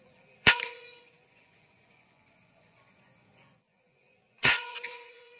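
Two shots from a scoped air rifle, about four seconds apart, each a sharp crack followed by a brief metallic ring. A steady high insect drone runs underneath.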